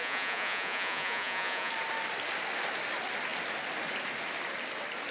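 Audience applauding, swelling up at the start and holding steady throughout.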